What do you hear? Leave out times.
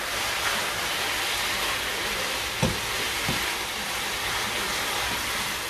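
Glass noodles and pork sizzling in a nonstick wok while being stir-fried with a wooden spatula.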